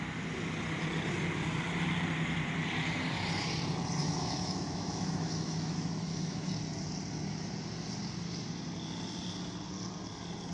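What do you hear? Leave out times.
Dirt-track race cars running laps on a clay oval.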